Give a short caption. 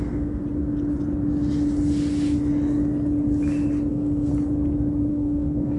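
A steady mechanical drone, like a motor or engine running, holding one pitch over a low rumble.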